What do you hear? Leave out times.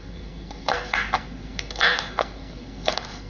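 Kitchen knife chopping green chillies and onion on a plastic chopping board, the blade tapping sharply on the board in irregular strokes, sometimes in quick runs.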